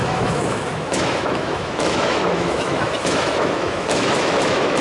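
Aerial fireworks going off in a rapid, continuous barrage: many overlapping bangs, a few each second, with no pause.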